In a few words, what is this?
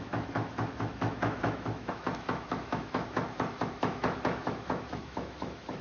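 knife chopping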